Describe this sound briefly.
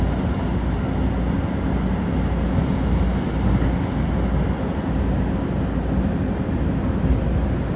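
Siemens-built MBTA Blue Line subway car running, heard from inside the car: a steady rumble of wheels on rail and running gear.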